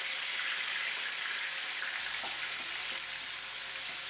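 Ground onion paste sizzling loudly in hot oil in a frying pan just after being poured in, with a few light scrapes of a spatula stirring it.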